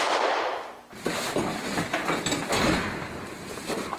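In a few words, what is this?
gunshot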